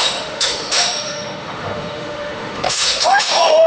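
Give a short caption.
Longsword blades clashing in a fencing exchange.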